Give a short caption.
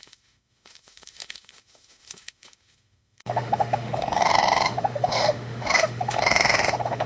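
A giraffe stripping and chewing leaves, heard as soft scattered crunching and rustling.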